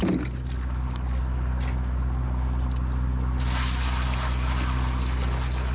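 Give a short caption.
Boat engine running at idle with a steady low hum.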